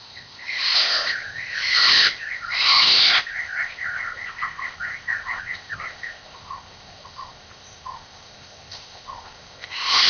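Several short bursts of rustling or flapping, the loudest about two and a half seconds in and another near the end. Between them a bird gives a quick run of short, falling chirps, several a second, that thins to a few scattered chirps.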